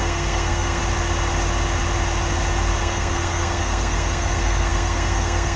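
Steady running drone of air-handling fan machinery: an even rush of air with a constant hum tone over a low rumble.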